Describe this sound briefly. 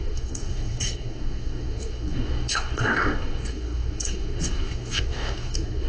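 Soft taps and clinks of spices being added to a small glass bowl.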